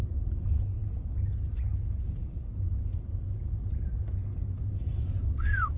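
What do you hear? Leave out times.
Steady low road noise of a car driving over an old brick road, heard from inside the cabin, with scattered light clicks and rattles.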